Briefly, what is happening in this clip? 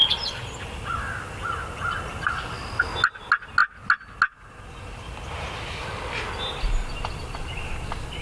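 Wild turkey toms gobbling loudly and close by.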